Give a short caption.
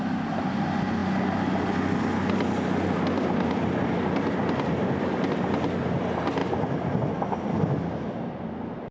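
A CrossCountry Voyager diesel train passes along the tracks.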